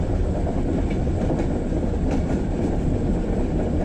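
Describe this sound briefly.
Pakistan Railways passenger train running along the track at speed, heard from beside the moving coaches: a steady, loud rumble of wheels on rails.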